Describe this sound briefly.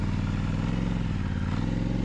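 Four-wheeler (ATV) engine running steadily while being ridden, its note wavering with the throttle.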